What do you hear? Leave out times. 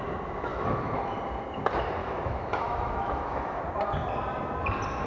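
Badminton rackets hitting shuttlecocks in sharp cracks, four of them.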